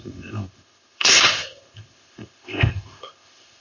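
Hatsan Escort shotgun's trigger mechanism and safety being worked in a function check: one sharp metallic click with a brief ring about a second in, then a few faint clicks.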